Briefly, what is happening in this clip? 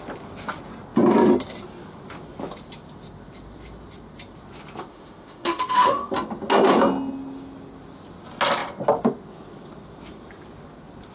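Irregular metallic clinks, taps and knocks of hand work on a motorcycle's exhaust and footrest area, with parts and tools being handled and several louder knocks among them.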